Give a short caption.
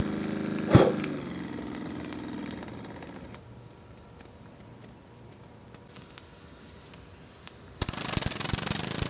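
Microcosm M22 miniature oscillating-cylinder steam engine running on steam from its small boiler: a steady mechanical buzz whose pitch wavers.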